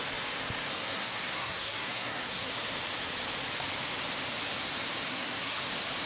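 Steady rush of a waterfall, an even hiss with no breaks, with a single short click about half a second in.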